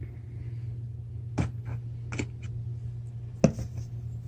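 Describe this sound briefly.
A cat batting at a dangled string toy by a fabric cat box: a few short taps and knocks.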